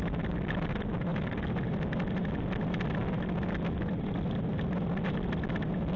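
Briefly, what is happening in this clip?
Sail-driven Class 5 land yacht running fast over a dry salt-lake crust, heard from a camera mounted on its frame: a loud, unbroken rush of wind on the microphone mixed with the rumble of its wheels, over a steady low hum.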